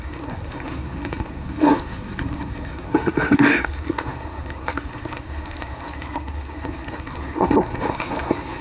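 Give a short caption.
Rice frying in a wok over a gas burner.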